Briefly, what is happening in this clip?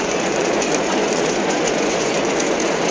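Steady, loud rush of jet engine and airflow noise heard inside an airliner's cabin over the wing, on descent for landing.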